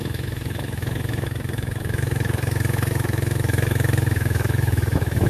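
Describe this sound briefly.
Motorcycle engine running steadily as the bike is ridden along a rough dirt road, heard from on the bike.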